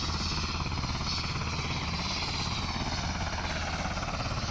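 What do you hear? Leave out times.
US Army UH-60 Black Hawk helicopter running on the ground, its turbine engines and turning main rotor giving a steady, rapid thudding with a whooshing wash over it.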